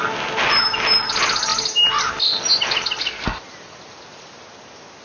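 Birds chirping and calling in quick short phrases. The calls cut off suddenly about three and a half seconds in, with a short low thud, leaving only faint hiss.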